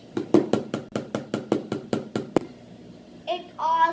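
A homemade drum made from a plastic yogurt tub, tapped with a stick: a quick run of about fifteen taps over two seconds.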